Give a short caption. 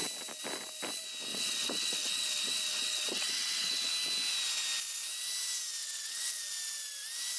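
Angle grinder running, its abrasive disc scraping rust off a steel vise part.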